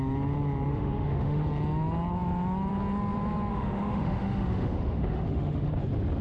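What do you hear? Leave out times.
Four-cylinder engine of a Stinger 8 figure-8 race car at race pace.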